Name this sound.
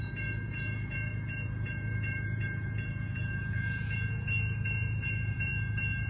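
crossing bell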